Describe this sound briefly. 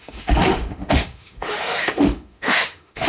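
A run of clicks, knocks and clatter as plastic kitchen appliances and containers are handled.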